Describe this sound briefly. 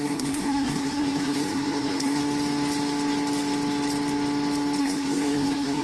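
Soybean grinding mill running steadily while soybeans feed down from its hopper into the grinder: a loud, even motor hum over a constant grinding hiss.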